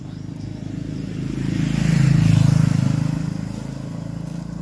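A motor vehicle drives past on the road: its engine and tyre noise build up, peak about halfway through, then fade away.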